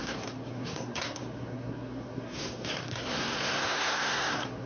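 Aluminium foil under a cake crackling as a knife cuts the cake and the cut pieces are shifted on it. A few short crackles come in the first second or so, then a longer crinkling rustle from about three to four and a half seconds in.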